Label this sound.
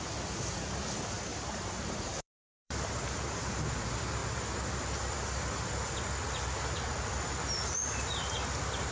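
forest ambience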